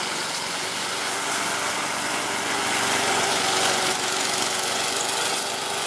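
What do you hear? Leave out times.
Husqvarna walk-behind lawn mower's small petrol engine running steadily while mowing.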